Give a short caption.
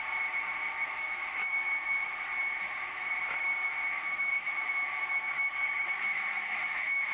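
Granite cutting machine running steadily.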